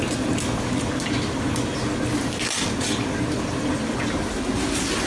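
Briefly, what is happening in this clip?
Kitchen knife clicking and scraping on a wooden cutting board as onions are peeled.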